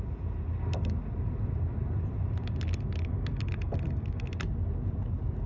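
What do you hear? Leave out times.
Car driving at highway speed, heard from inside the cabin: a steady low rumble of road and tyre noise.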